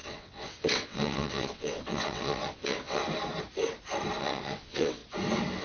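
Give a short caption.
Drawknife shaving a wooden axe handle clamped in a shaving horse: a series of uneven scraping strokes, each peeling off a shaving.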